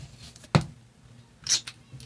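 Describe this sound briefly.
Liquid lipstick tube and wand being capped and put down.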